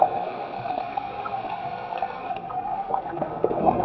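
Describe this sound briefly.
Muffled underwater sound of a scuba diver breathing through a regulator: bubbling, gurgling exhalations that swell and fade in slow cycles, with quieter gaps between breaths.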